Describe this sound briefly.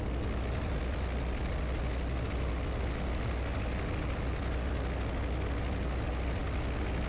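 Helicopter in flight heard from inside the open-door cabin: a steady low rotor thrum under a loud, even rush of wind and engine noise.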